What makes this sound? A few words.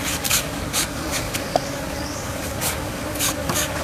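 knife peeling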